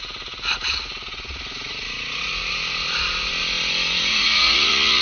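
Off-road dirt bike engine idling, then revving up steadily for about three seconds and dropping back near the end as the bike pulls away on the trail.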